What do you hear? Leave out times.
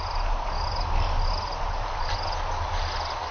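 An insect chirping.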